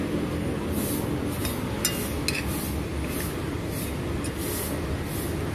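A metal spoon and fork scraping and clinking on a ceramic plate, with two sharp clinks about two and two and a half seconds in. Underneath runs a steady background rumble and a high hiss that pulses about twice a second.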